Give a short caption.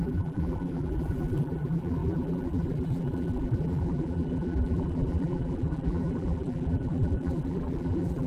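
Steady cabin noise of a Boeing 737 MAX 8 in flight, heard inside the cabin over the wing: the deep drone of its CFM LEAP-1B turbofans and rushing air, with a few faint steady tones humming through it.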